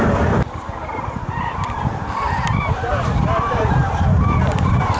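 A flock of common cranes calling in flight, many trumpeting calls overlapping, over a low rumble. The overall level drops suddenly under half a second in, then the calling builds up again.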